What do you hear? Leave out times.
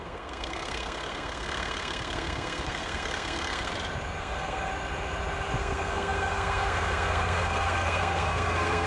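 EWS Class 66 diesel-electric freight locomotive, with its two-stroke V12 diesel, approaching and passing with a train of open wagons. The sound grows steadily louder.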